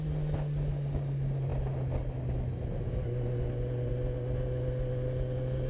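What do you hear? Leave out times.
A road vehicle's engine running at a steady note under heavy low road and wind rumble.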